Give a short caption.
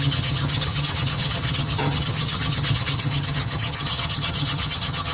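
Sandpaper rubbed by hand in fast short strokes along a KA-BAR knife's steel blade, sanding off pitting and old finish to bare metal.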